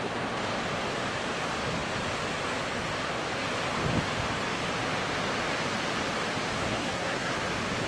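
Heavy storm surf breaking against rocky cliffs: a steady wash of crashing water and spray, with a brief low thump about three and a half seconds in.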